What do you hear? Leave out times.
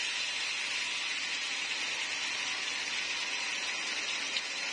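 Band sawmill's blade running and cutting a slab from a large log: a steady, loud high-pitched sawing whine and hiss.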